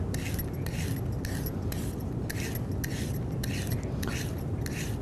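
A carrot being peeled: quiet, rhythmic scraping strokes, about two a second, with small clicks between them.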